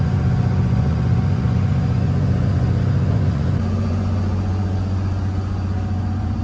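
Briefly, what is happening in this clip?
Steady drone of a riverboat's engine running under way, with water rushing past the hull. Its tone shifts slightly a few times.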